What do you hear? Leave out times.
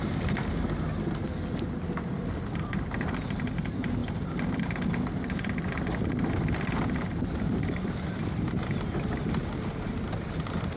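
Car driving along a narrow road, heard from inside: steady engine hum and tyre noise with wind, and scattered small clicks and rattles.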